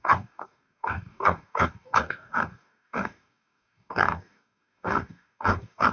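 A person's voice in short, quiet mutters or grunts, several a second, each cut off sharply with silence between.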